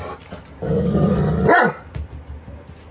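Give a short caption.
A Newfoundland dog growling and barking in rough play.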